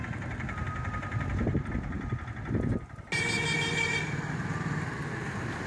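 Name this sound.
motorcycle traffic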